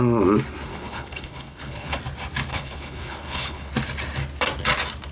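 Knife blade prying and scraping at a pearl oyster's shell to open it: faint scratching with scattered sharp clicks, most of them about two and four to five seconds in.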